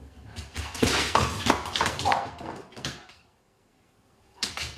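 A measuring cup clattering and bouncing on a wooden floor as a Shiba Inu plays with it: a long run of quick knocks, a pause, then more knocking near the end.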